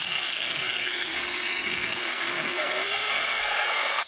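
Compressed gas rushing out of a high-pressure cylinder through its valve and hose into a balloon: a loud, steady hiss with a faint whistle in it. The hiss cuts off suddenly near the end.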